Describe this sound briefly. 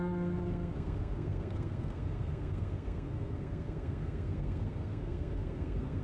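Steady low road rumble inside the cabin of a Mercedes-Benz S400d on the move.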